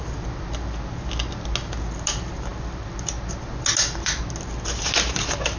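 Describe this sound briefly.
A tightly rolled paper poster being handled and unrolled: scattered soft crinkles and taps of paper, with a few sharper crackles.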